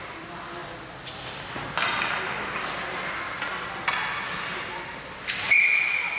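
A referee's whistle blown once, a steady high note lasting about a second and a half near the end, ringing in the ice rink. Before it come a few sharp echoing knocks of sticks and puck on the ice, with voices in the arena underneath.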